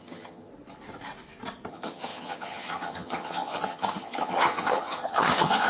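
A 120 mm case fan being unpacked: its cardboard box is opened and the fan slid out, with light rubbing and scraping of cardboard and the fan's plastic frame, loudest near the end as the fan comes out of the box.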